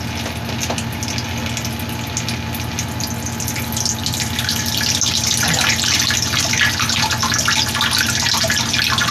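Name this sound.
water tap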